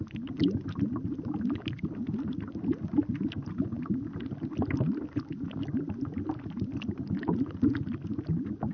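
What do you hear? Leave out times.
Continuous low bubbling and gurgling watery ambience, thick with small pops and clicks: a sound-design bed for a scene inside the cell.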